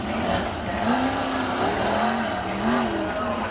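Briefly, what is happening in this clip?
Winged sprint cars' V8 engines running on a dirt oval during pace laps behind the pace car, revs rising and falling.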